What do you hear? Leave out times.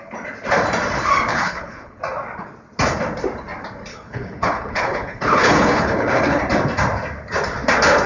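Demolition machine with a big hydraulic shear working scrap metal.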